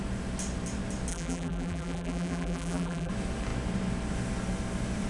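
Steady hum and rush of a commercial kitchen exhaust hood fan running, with a quick run of faint high clicks about half a second in.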